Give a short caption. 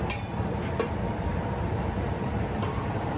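Metal pots and pans clink a few times as a pan of stew is stirred and pot lids are handled on a gas range. Under them runs a steady, loud low rumble.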